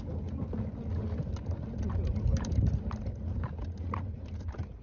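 Plastic wheeled cooler being pulled over concrete: a steady low rumble from its wheels, with scattered clicks and knocks, together with footsteps.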